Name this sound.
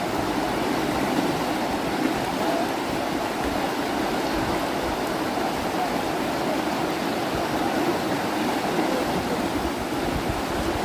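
floodwater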